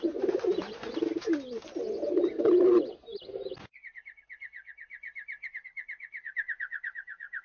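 Pigeons cooing, with a flutter of noise among the calls. About halfway through this stops abruptly and a rapid, high trill takes over, falling slowly in pitch.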